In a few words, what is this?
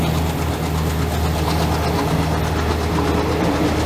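diesel locomotive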